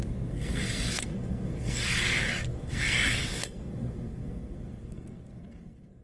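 Small zip ties being threaded into the slots of a printer's X carriage. Their toothed straps rasp in three short strokes about a second apart, with a sharp click after the first and the last. The sound fades out near the end.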